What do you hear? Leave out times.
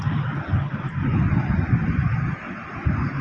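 A steady rumbling noise, uneven and fluttering in the low end, with no speech.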